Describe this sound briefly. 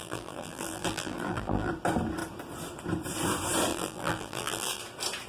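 Masking tape being peeled off the edges of a watercolour painting on paper and crumpled in the hand.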